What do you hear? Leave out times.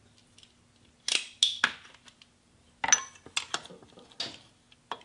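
Ratchet wrench clicking in short, irregular runs as a small bolt is loosened.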